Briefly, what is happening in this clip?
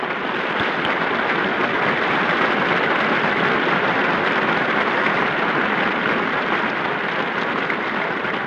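Studio audience applauding on a 1936 radio broadcast recording.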